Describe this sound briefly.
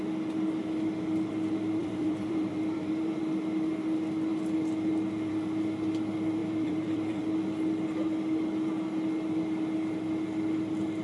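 Boeing 777-200ER's Pratt & Whitney PW4074D engines at idle thrust during taxi, heard inside the cabin: a steady drone with a strong low hum tone and a few fainter higher tones.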